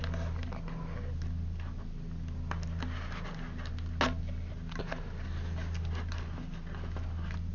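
Blue painter's masking tape being handled and pressed around a model rocket body tube: faint rustles and small ticks, with one sharper click about three and a half seconds in, over a steady low hum.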